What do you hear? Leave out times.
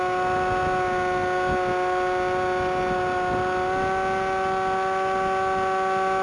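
Electric motor and propeller of an AXN Floater foam plane whining in flight, heard from its onboard camera with rushing air.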